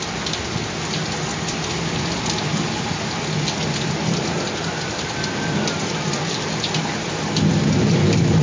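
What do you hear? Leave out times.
Heavy rain pouring steadily, with sharp ticks of close drops.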